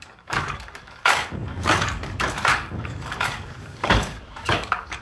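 Wooden handloom being worked: a string of irregular wooden clacks and knocks from the beater and shuttle, with one heavier thump about four seconds in.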